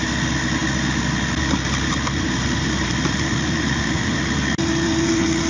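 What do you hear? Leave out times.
Engine of a Vermeer mini skid steer running steadily while it drives a hydraulic screw-cone log splitter boring into logs.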